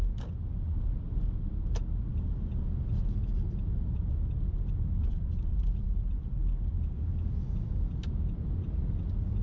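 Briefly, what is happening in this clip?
Steady low rumble of a car driving along a road, with a dozen or so irregularly spaced sharp ticks.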